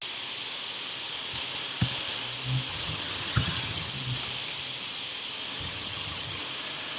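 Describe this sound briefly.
Irregular computer keystrokes and mouse clicks, short and scattered, over a steady faint hiss.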